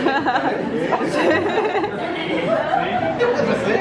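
Overlapping chatter: several people talking at once, with no other sound standing out.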